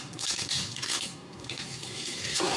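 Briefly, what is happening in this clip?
Kitchen knife chopping an onion on a plastic cutting board.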